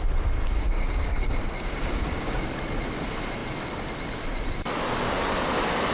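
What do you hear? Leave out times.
Small sea waves breaking and washing up a sandy beach.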